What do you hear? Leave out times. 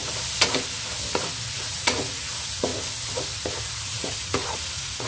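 Chicken, scrambled egg and fishballs sizzling in oil in a non-stick wok, stir-fried with a spatula that scrapes and knocks against the pan in irregular strokes over a steady sizzle.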